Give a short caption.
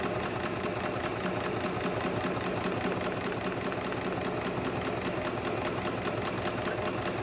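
HIGHTEX 7273PLK automatic pattern sewing machine stitching heavy camouflage belt webbing: a rapid, even needle clatter that runs on without pause, with a steady high whine above it.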